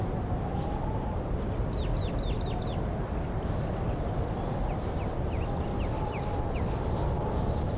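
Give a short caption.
Desert ambience: birds calling in scattered short chirps and quick trills over a steady low background hiss.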